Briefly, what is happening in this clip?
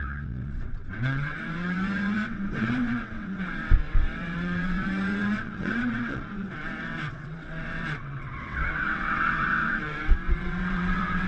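A rally car's engine heard from inside the cabin, revving up and falling back again and again as it accelerates, shifts gear and slows for corners, with tyres squealing at times and several sharp knocks.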